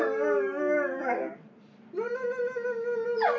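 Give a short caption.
A Weimaraner dog howling.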